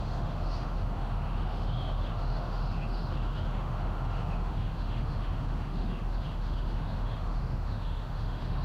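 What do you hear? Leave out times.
Several small birds singing and chattering in quick, busy phrases over a steady low rushing background.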